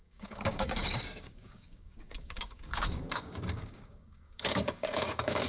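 Metal hand tools clattering and clinking against metal in three rattling bursts, as tools are handled and set down.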